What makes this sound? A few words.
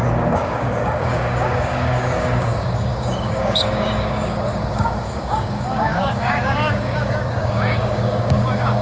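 voices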